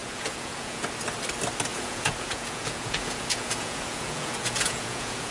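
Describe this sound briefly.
Scattered light knocks and taps of wooden boards being handled and pressed together on a workbench, at irregular moments.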